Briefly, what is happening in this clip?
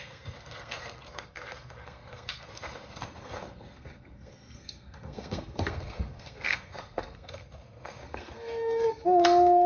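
Plastic toy packaging crinkling and clicking in irregular light taps as action figures and their accessories are pulled out and handled.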